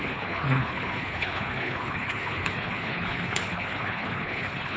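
Steady room hiss with a few faint, sharp clicks from a Canon EOS 200D DSLR being handled as its flip-out rear screen is swung open.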